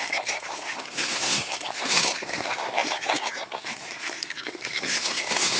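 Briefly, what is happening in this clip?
Mallard ducks calling as they crowd in to be fed, with repeated bursts of noise between the calls.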